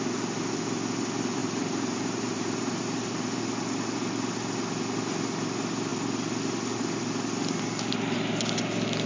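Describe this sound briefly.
A steady low mechanical hum, with a few brief clicks.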